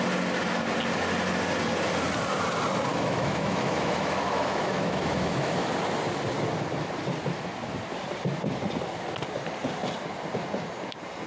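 GWR Class 165 diesel multiple unit pulling away under power, its underfloor diesel engines droning with a pitch that falls as the train comes beneath. It then goes on as a broad rumble of the train passing, with a run of sharp clicks and knocks from the wheels over the rail joints in the second half, fading as it recedes.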